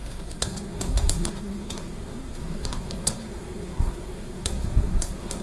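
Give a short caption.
Typing on a computer keyboard: irregular runs of short, fairly faint keystroke clicks over a low steady hum.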